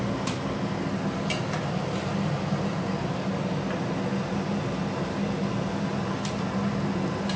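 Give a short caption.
A steady low machine hum throughout, with a few scattered sharp clinks of a metal ladle against an aluminium pressure cooker as cooked greens are scooped out.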